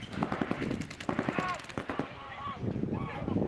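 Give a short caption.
Paintball markers firing in rapid, continuous strings of shots, several guns at once.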